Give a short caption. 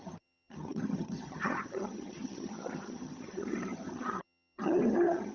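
Outdoor sound from a lagoon webcam's microphone.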